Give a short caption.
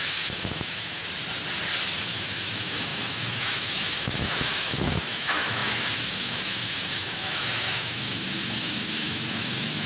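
Spray gun running on compressed air, hissing steadily as it sprays spray-on chrome onto a motorcycle fuel tank, with a few short knocks along the way.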